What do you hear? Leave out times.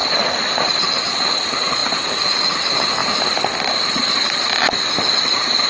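Evening chorus of insects: a steady, high-pitched, slightly pulsing trilling.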